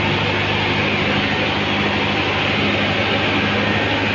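Cummins diesel engine idling steadily, an even low hum that does not change.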